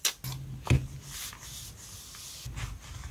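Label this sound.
scissors and paper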